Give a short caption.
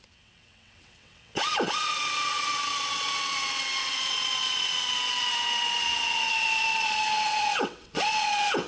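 Pneumatic air ratchet spinning out the Allen bolts of a hydraulic pump regulator.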